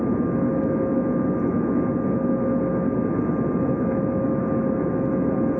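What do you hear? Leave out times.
Steady cabin noise inside an Airbus A320 in flight: the constant rush of air and the jet engines, with a few steady whining tones running through it.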